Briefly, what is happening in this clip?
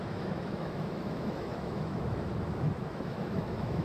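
Whitewater rapids rushing and churning around an inflatable raft, a steady loud wash of moving water.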